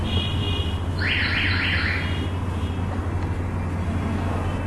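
Steady low electrical hum of room tone. A quick run of four high chirps comes about a second in, after fainter high whistling tones just before them.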